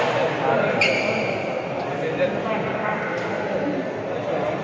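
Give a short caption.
Badminton doubles rally.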